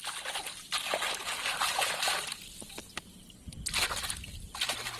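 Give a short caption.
A hand splashing and sloshing shallow river water.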